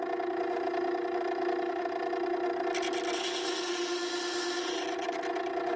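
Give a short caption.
Makita 9820 electric water stone sharpener running with a steady hum while a steel chisel is ground freehand on its coarse wheel to reset the bevel to 25 degrees.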